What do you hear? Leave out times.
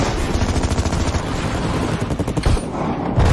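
Rapid gunfire from several handguns and rifles, shots overlapping in long, dense bursts with only brief lulls.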